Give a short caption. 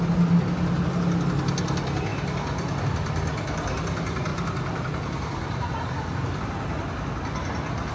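Ambience on a covered pedestrian bridge.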